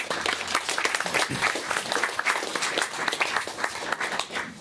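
Audience applauding, many hands clapping densely, thinning out near the end.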